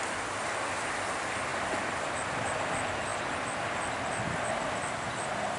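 A steady, distant engine drone whose pitch and level waver slowly, typical of a light aircraft passing far overhead.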